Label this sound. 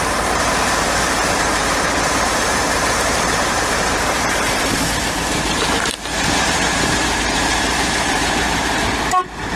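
car horn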